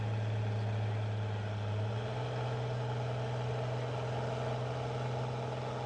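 International Harvester 1466's six-cylinder turbo diesel running steadily while the tractor pulls a sled, its engine note stepping up slightly in pitch about two seconds in.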